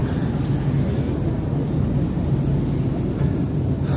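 Steady low rumble of outdoor background noise with a faint, even hum underneath; no single event stands out.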